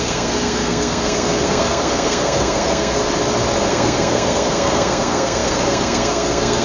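Home-built cotton candy machine running, its electric motor spinning the head at speed with a steady mechanical hum and scattered light ticks.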